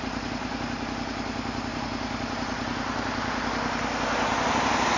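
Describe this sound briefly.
Sport motorcycle engine idling steadily.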